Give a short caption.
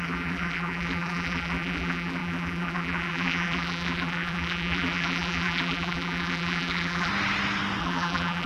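Cabin noise of a large four-engined jet airliner on final approach.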